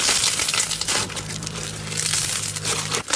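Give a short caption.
Hands squeezing and pressing slime, clip after clip.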